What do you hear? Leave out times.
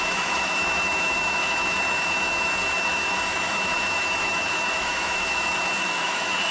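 Electric food processor motor running steadily with a high whine, grinding a thick mix of cooked minced beef, chana dal and raw eggs to a paste.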